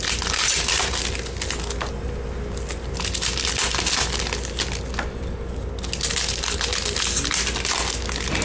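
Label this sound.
card pack wrapper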